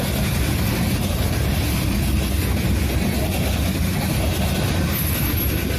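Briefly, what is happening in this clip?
Freight train's hopper cars rolling past at speed, a steady loud rumble of steel wheels on the rails.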